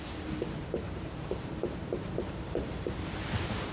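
Dry-erase marker writing on a whiteboard: a string of short, faint squeaks and taps as the symbols are drawn.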